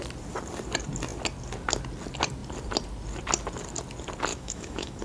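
A person chewing food close to the microphone: many short, irregular wet mouth clicks, several a second.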